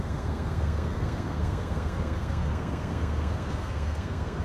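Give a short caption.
Sea surf washing onto a sandy beach, a steady rushing noise that swells now and then as larger waves break, over a constant low rumble of wind on the microphone.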